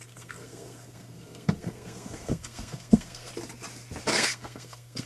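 A blanket hung up as a backdrop being pulled aside. There are a few soft knocks and clicks, then a short rustling swish of cloth just before the end, over a steady low electrical hum.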